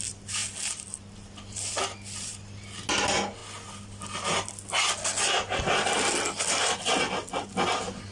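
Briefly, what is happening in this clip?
A singed trotter being scraped and rubbed clean over an aluminium basin, with irregular rasping scrapes and short knocks against the metal. A faint steady electrical hum runs underneath.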